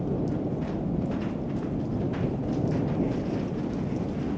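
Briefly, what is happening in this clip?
Thunderstorm: steady rolling thunder under heavy rain, with scattered sharp taps of drops close by.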